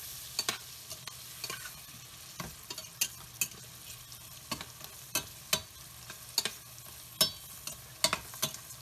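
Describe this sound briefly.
Metal spatula scraping and clinking irregularly against a stainless steel pot as tomatoes and spice paste are stirred and fried, over a steady sizzle: the masala being sautéed down.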